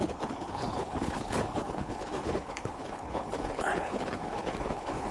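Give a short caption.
Outdoor ambience on a mountain road: an even rushing noise with scattered light clicks.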